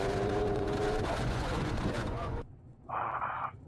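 Car horn sounding one steady, unbroken tone over dashcam road and wind noise as a car spins out ahead, ending about a second in. The road noise cuts off suddenly near the end, followed by a brief burst of noise.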